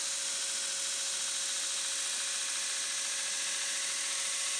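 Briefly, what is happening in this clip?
Belt grinder running with a steady whine while a knife blade is hollow ground on the contact wheel, the abrasive belt hissing steadily against the steel.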